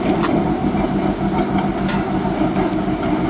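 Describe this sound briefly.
2TE10L diesel locomotive working with a passenger train: its two-stroke opposed-piston 10D100 diesel engine gives a steady drone.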